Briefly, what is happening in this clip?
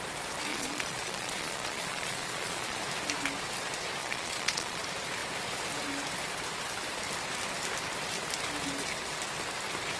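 Shallow water running and splashing over ground and stones, a steady dense rain-like patter.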